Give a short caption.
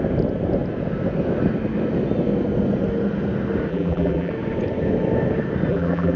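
Steady wind rumble on the microphone.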